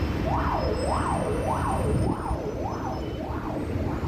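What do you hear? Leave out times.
Inside a LiAZ-6213.22 articulated city bus: the bus rumbles.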